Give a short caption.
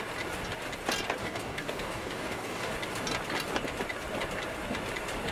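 Steam locomotive running along the track, its driving wheels and rods turning: a steady running rumble and rattle with frequent irregular sharp knocks and clacks from the wheels and running gear.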